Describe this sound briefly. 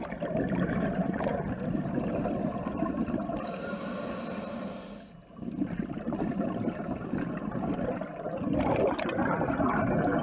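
Underwater sound of a scuba diver breathing through a regulator.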